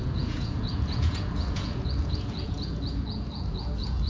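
An animal chirping: one short high chirp repeated evenly, about four times a second, over a low rumble.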